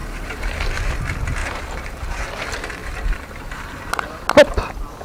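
Bicycle rolling along a paving-slab pavement: a steady low rumble from the tyres and frame. About four seconds in, as the bike reaches the kerb, there are two or three short sharp squeaks or clicks.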